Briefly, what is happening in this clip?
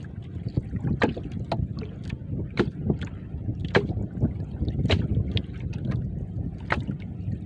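Small boat drifting on choppy water.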